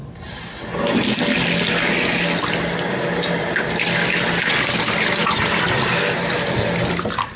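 Bathroom sink faucet running into the basin, turned on about half a second in and off near the end, with splashes as cupped hands scoop water to wash the face.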